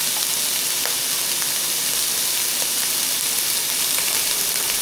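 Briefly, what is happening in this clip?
Raw shrimp sizzling in hot oil in a nonstick wok with sliced Chinese sausage.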